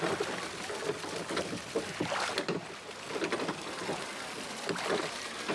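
Rowboat being rowed with wooden oars: uneven strokes, each a splash of the blades in the water with knocks of the oars against the boat.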